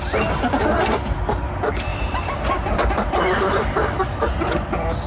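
Backyard hens clucking softly, close by, with scattered short clicks and taps.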